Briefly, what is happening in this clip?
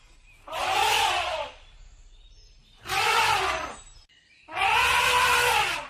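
Elephant trumpeting.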